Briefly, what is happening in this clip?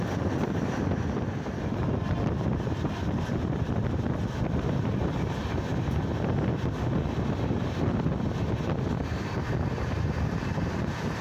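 Passenger train running at speed, heard from an open coach doorway: wheels rumbling on the rails and wind rushing over the microphone.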